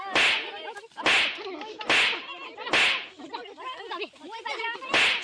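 Six sharp, whip-like cracks of a wooden stick striking a person, roughly one a second with a longer gap near the end. Between the blows a man cries out.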